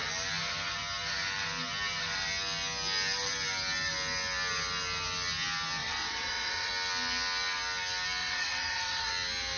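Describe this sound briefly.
Braun 6-in-1 electric shaver running steadily, its buzzing motor wavering slightly in pitch as it is used.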